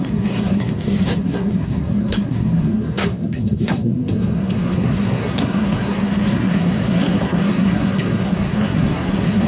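Close-up eating sounds of rice eaten by hand: wet squishing as fingers knead rice and gravy on steel plates, chewing, and many small clicks, with one sharper click about three seconds in, over a steady low hum.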